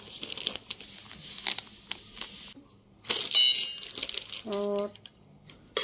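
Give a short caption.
Plastic packet of semolina crinkling and rustling in repeated bursts as it is handled and poured, with a couple of sharp clicks.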